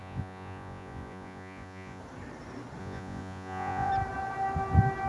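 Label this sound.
train horn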